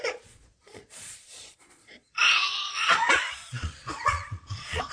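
A man and a woman burst into loud laughter about two seconds in, after a quieter start.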